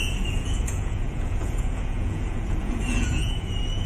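A hospital isolation-room door with a push plate is pushed open and swings shut, giving a click at the start and faint high squeaks, over a steady low rumble.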